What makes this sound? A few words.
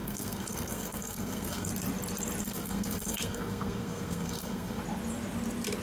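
pouring water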